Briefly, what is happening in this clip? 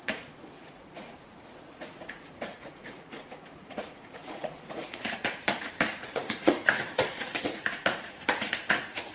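A cat scrabbling about.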